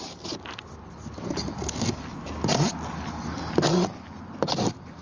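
A large cardboard shipping box being opened by hand: several sharp scrapes and rips of cardboard, over a low steady rumble.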